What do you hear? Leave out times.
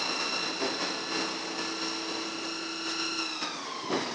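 Terex TA30 articulated dump truck tipping a load of rock.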